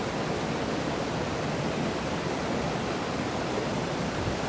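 Steady, even rush of water from a creek waterfall, with no break or change.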